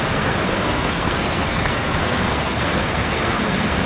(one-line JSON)
{"title": "wermelskirchen, talsperre: freibad remscheid, eschbach - the city, the country & me: remscheid lido, eschbach creek", "date": "2011-05-08 11:03:00", "description": "bridge over eschbach creek at remscheid lido nearby a weir\nthe city, the country & me: may 8, 2011", "latitude": "51.16", "longitude": "7.22", "altitude": "230", "timezone": "Europe/Berlin"}